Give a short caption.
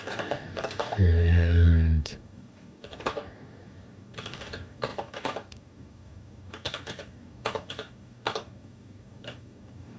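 Typing on a computer keyboard.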